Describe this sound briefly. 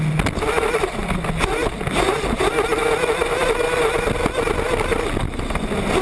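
Small nitro engine of a 1/8-scale off-road RC buggy, heard close up from on board. It revs continuously.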